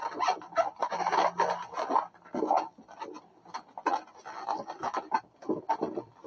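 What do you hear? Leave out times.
Long latex modelling balloons rubbing and scraping against each other and against hands as they are crossed and twisted together, in irregular strokes.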